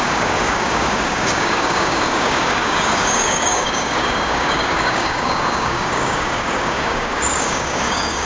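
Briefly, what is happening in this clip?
City street traffic: a steady wash of road noise from passing vehicles.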